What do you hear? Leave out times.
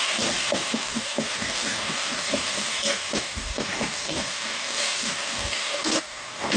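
Malabar spinach stems and potato sizzling in hot oil and masala in a metal kadai, stirred with a metal spatula that clicks and scrapes against the pan.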